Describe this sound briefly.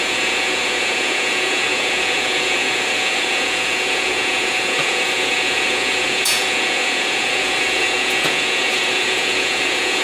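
DC TIG welding arc from a scratch-start torch run off a small stick welder, burning steadily with an even hiss and a faint hum as the cup is walked along a mild-steel joint.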